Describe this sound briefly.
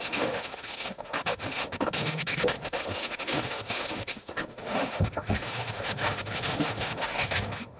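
Hand trowel scraping and rubbing over cement mortar in repeated, irregular strokes, with a few sharp clicks of the blade.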